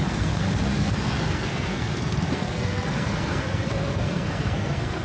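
Steady low rumble of street traffic and vehicle engines.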